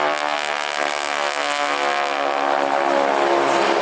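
Radial engines of two Boeing Stearman biplanes (Pratt & Whitney Wasp Junior) droning past together in a low formation pass; the engine note drops in pitch as they go by.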